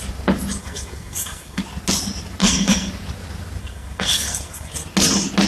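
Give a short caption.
Chalk writing on a blackboard: faint taps and short scratches as the chalk strokes out letters.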